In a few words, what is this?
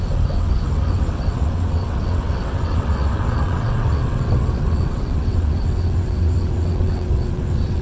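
cricket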